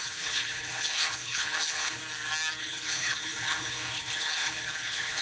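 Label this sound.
electric shaver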